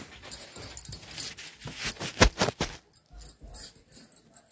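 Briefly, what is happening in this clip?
Handling noise from a phone being moved about against a woollen sweater.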